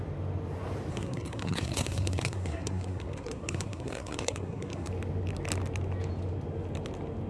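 Plastic food packaging crinkling as it is picked up and handled, a run of sharp crackles, over a steady low hum.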